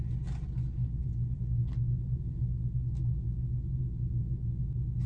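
Steady low background hum, with a few faint, short clicks scattered through it.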